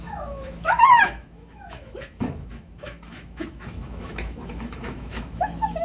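Pregnant Siberian husky whimpering and whining: several short wavering whines, the loudest a sharp rising cry about half a second in, and more whines near the end, with scratching and crinkling of shredded cardboard as she shifts about in between. The whining goes with the restlessness of a dog close to giving birth.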